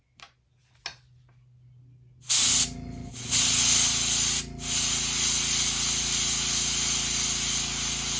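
Airbrush spraying paint to lay a shad dot on a crankbait: a couple of light clicks, then a steady hiss of air and paint starts about two and a half seconds in, with a low steady hum beneath it and brief breaks in the spray.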